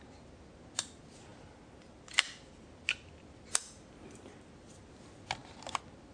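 Sharp metallic clicks of a Boker SD3 folding knife's blade being worked in its handle, opening, closing and snapping against the lock and detent. There are about seven clicks at uneven intervals, the loudest about two seconds in. The knife has slight up-and-down blade play after being taken apart and put back together.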